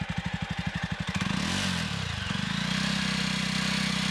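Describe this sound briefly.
Jawa Classic BS6 motorcycle's single-cylinder engine idling through its exhaust.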